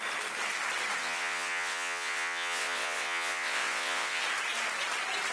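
Audience applauding steadily, a dense mass of clapping hands.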